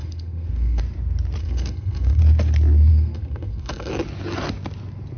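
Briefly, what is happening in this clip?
Packing tape being sliced and peeled off a cardboard shipping box: tearing and crinkling with scattered scrapes and taps on the cardboard, over a steady low hum.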